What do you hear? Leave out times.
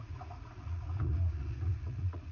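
Wind and water noise aboard a sailboat under sail: a low rumble of wind on the microphone and water along the hull that swells and fades in uneven gusts several times.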